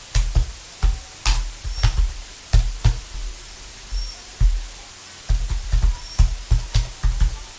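Computer keyboard typing: irregular key clicks, each with a dull thump, in quick runs with short pauses between.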